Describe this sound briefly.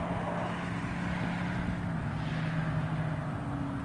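A steady low engine drone under a haze of outdoor noise.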